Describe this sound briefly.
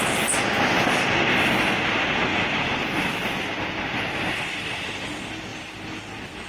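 EN57 electric multiple unit passing close by, its wheels clattering over the rail joints.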